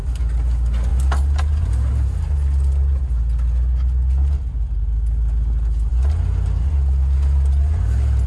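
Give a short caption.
Range Rover Classic driving over a rough dirt track, heard from inside the cabin: a steady low rumble of engine and tyres that rises and falls with the ground, with occasional knocks and rattles.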